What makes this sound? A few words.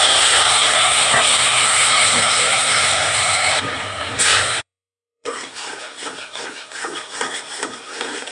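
spatula stirring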